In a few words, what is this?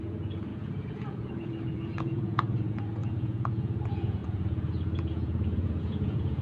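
vehicle engine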